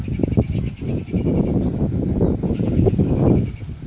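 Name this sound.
wind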